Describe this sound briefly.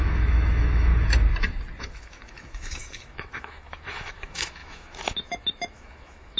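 Dodge 360 V8 engine running.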